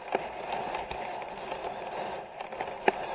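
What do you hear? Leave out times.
Mountain bike descending a dirt trail: a steady rushing noise of the ride, with frequent sharp clicks and knocks as the bike rattles over bumps.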